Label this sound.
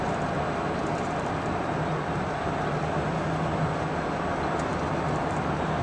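car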